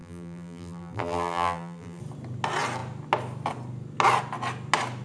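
Cut chayote strips being swept by hand off a plastic cutting board into a glass dish: several short scraping strokes with a few sharp knocks.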